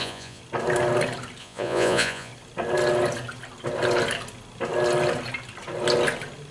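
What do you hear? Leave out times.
Electrolux LAC12 top-load washing machine agitating.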